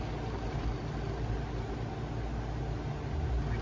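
Steady low hiss with a faint hum underneath: room tone, with no distinct events.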